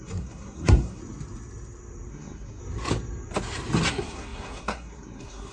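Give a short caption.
Handling of a glass-fronted wooden cabinet door with a key in its lock: a handful of short, sharp clicks and knocks.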